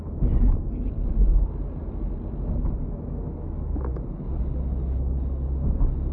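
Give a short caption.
Car interior while driving: a steady low drone of engine and tyres on the road, heard from inside the cabin.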